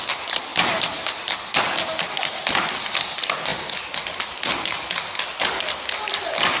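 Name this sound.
tap shoes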